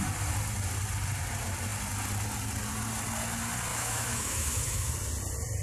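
ATV engine running steadily, under a broad hiss that swells a little about four and a half seconds in.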